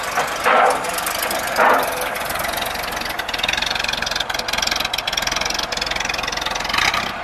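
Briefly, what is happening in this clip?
1928 Studebaker Dictator running and driving.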